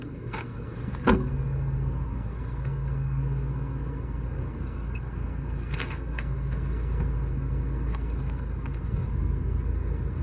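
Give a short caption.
Metal clinking and rattling of bolts and hand tools as a new water pump is bolted onto a boat's V8 engine.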